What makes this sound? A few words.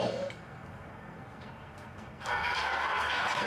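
popcorn pouring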